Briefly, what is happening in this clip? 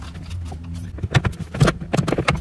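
Plastic wiring-harness connectors and wires being handled behind a car dashboard: a scatter of light, irregular clicks and taps as the plugs are pressed and fiddled with.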